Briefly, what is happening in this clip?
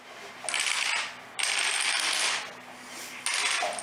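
A row of dominoes toppling in a chain across a wooden table, a rapid clatter of clicks.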